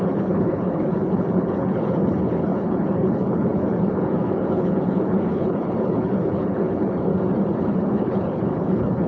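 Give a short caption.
Dump truck driving along, its engine and tyre noise making a steady, even drone with no change in pitch.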